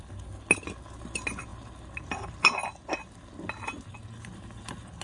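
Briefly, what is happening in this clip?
Small metal spoon clinking and scraping against a miniature metal wok in many irregular taps while stirring and breaking up frying eggs.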